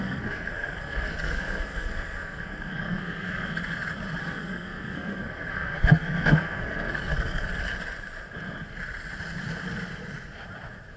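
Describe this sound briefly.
Skis sliding and carving on packed snow, a steady hiss that swells and fades with each turn, with wind on the microphone.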